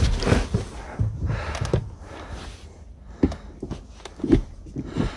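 Six-speed manual gear lever of a Mk1 Seat Leon, fitted with a DIY short-shift selector, being worked through the gears: several short clunks about half a second apart in the second half, after a couple of seconds of rustling and handling noise.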